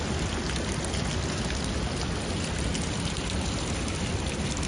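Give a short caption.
Fresh okra dropped into hot oil in a pan over a wood fire, sizzling and crackling.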